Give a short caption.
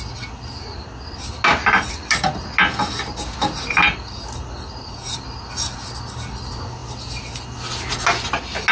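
Handling noises as a new metal inline fuel filter is worked into its mounting clamp by hand: scattered clicks, taps and rubbing of metal and plastic.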